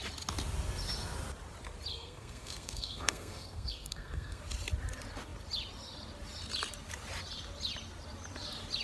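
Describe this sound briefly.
Knife blade whittling a thin wooden stick: short, faint scraping cuts and clicks as slivers are shaved off the wood, with birds chirping in the background.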